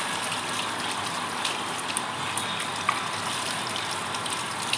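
Water running from a garden hose and poured from a mug over a dog's coat as it is rinsed, a steady rushing. A single sharp click about three seconds in.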